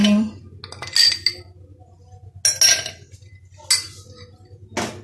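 Ice cubes tipped from a metal spoon into a stemmed glass, clinking against the glass about four times, a second or so apart, the loudest near the middle.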